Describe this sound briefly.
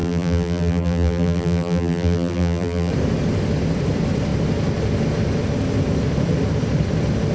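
Caterpillar C13 ACERT diesel engine of a NABI 40-SFW transit bus running steadily, heard from on board the bus.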